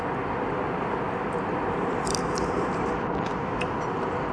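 Steady jet airliner cabin noise in flight, an even rushing hum of engines and airflow, with a few light clicks.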